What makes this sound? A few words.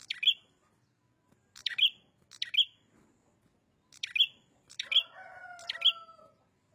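tailorbird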